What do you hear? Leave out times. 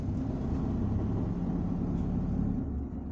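Running sound inside a 2019 Isuzu Erga city bus under way: its four-cylinder turbo-diesel and drivetrain drone steadily.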